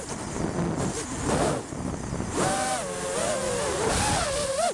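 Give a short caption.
FPV racing quadcopter's brushless motors whining, the pitch rising and falling as the throttle changes.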